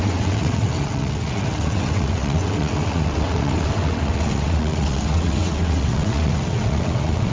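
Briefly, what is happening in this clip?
Monster truck engines running and revving in an indoor arena, a loud, continuous low rumble that rises and falls in pitch as the trucks drive.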